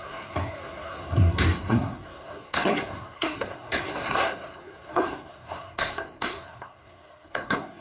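Metal ladle scraping and clinking against the inside of a pressure cooker as chicken pieces and lima beans are stirred and sautéed. There is a string of sharp clinks and scrapes from about three seconds in, roughly one or two a second.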